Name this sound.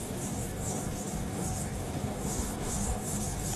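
whiteboard eraser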